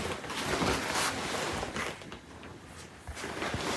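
Oversized leather jacket rustling and creaking as the wearer moves her arms in it, a run of soft brushing and crinkling noises that eases off for a moment about halfway through.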